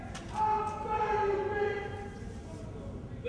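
Unintelligible voices that the recogniser could not turn into words, heard through the hall, with a sharp click about a third of a second in.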